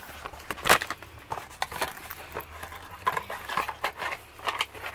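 Product boxes and a bottle handled and set down on a wooden desk: scattered light knocks and packaging rustles, with one sharper knock about a second in.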